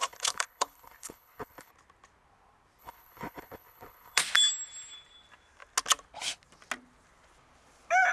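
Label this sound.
rifle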